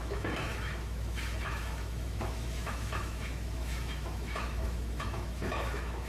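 Chopped garlic and onion frying in olive oil in a pan, sizzling, while a utensil stirs and scrapes against the pan in irregular strokes, about one or two a second.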